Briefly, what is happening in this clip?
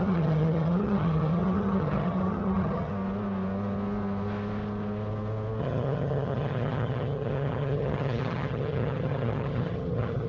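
30 hp two-cylinder racing outboard on a tunnel-hull powerboat running at a steady high pitch.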